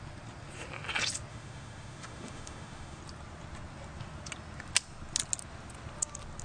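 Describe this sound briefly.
Eating sounds: cooked king crab meat bitten off the leg and chewed, with scattered sharp clicks and short crackles from lips and shell, over a steady low background hum.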